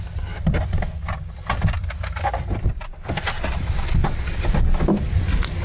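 Car on the move: a steady low rumble of engine and road, with irregular knocks and rattles. The loudest is a sharp knock about three seconds in.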